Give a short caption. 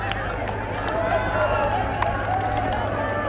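Crowd of many people talking at once, a dense babble of overlapping voices with no single clear speaker, over a steady low hum, with a few sharp clicks.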